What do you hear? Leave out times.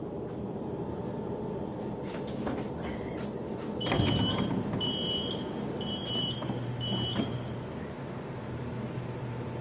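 Light-rail car standing at a platform with its equipment humming steadily.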